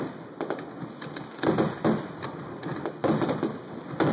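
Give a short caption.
Fireworks display.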